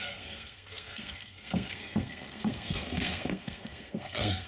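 A hand unscrewing and handling the flexible toilet supply line at its connection under the tank: scattered small clicks and taps, with a brief hiss about three seconds in.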